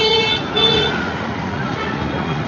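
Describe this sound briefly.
Busy street traffic noise with voices, and vehicle horns honking.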